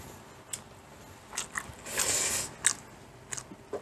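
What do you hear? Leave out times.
Mukbang eating sounds: two people slurping and chewing japchae glass noodles.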